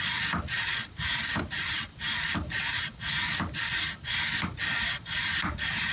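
220-grit sandpaper on a block rubbed along an oiled steel knife blade by hand, in even hissing strokes about two a second. These are slow, controlled final passes for a hand-rubbed finish.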